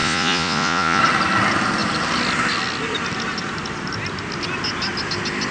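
Open-air ambience of an amateur football match: a steady background noise with faint distant voices, and from about halfway through a fast, even high chirping.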